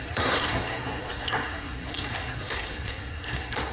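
A sharp metal clank about half a second in, then faint, irregular clicks from a ratchet wrench loosening a 10 mm ground bolt.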